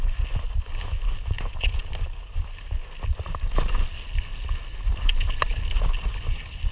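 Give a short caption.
Mountain bike being ridden along a dirt trail: a steady rumble of wind and vibration on the microphone, with frequent clicks and rattles as the bike runs over the ground, and a faint high buzz that comes and goes several times.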